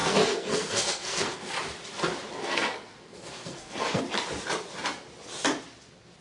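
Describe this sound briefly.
Cardboard side panels of a shipping carton being pulled away and handled: a run of rustles, scrapes and knocks.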